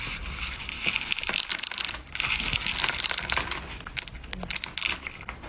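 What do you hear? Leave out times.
Cat eating dry kibble from a plastic bowl, close up: rapid, irregular crunching and rattling clicks as it pulls the pieces out with its paw and chews.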